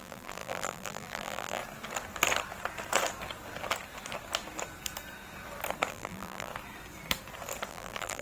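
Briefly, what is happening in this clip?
Fingers rummaging through a pile of white chalk sticks, the sticks clicking and clattering against each other in irregular clusters.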